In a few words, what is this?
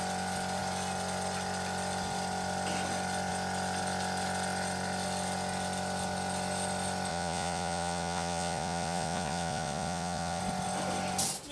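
electric hum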